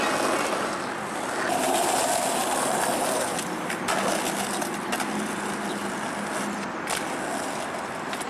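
Skateboard wheels rolling on concrete and asphalt, with a few sharp clacks of the board striking the pavement from about four seconds in.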